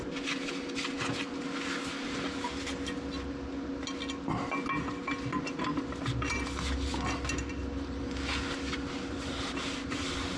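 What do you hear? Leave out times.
Steel brake parts clinking and knocking as a brake disc and plates are handled and fitted into a tractor's dry-disc brake housing.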